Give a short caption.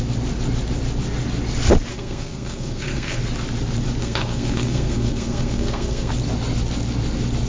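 A steady low hum.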